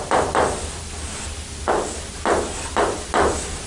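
Chalk striking and dragging on a chalkboard as lines of a diagram are drawn: about eight sharp clicks at uneven intervals, with faint scraping between them.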